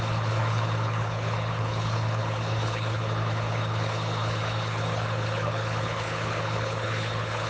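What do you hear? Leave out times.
Caterpillar motor scraper's diesel engine running at a steady speed as the machine drives slowly past, a deep, even drone.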